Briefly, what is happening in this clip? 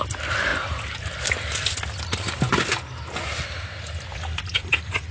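Hands and bare feet working through thick mud and shallow water: irregular sloshing, squelching and splashing, with scattered sharp wet slaps.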